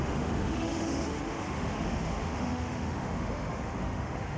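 Steady outdoor background noise: an even hiss with a low rumble underneath and no clear single event.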